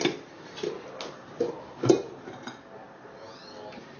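A ceramic plate and cake mould knocking and clinking against each other and the table, about six separate knocks over the first three seconds, as a chocolate bundt cake is turned out of its mould onto the plate.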